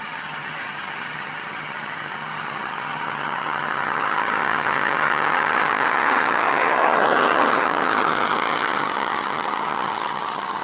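Jet engine noise from an Airbus A319-115(CJ)'s twin CFM56-5B turbofans at taxi power as the jet taxis past. The sound builds to its loudest about seven seconds in, then fades.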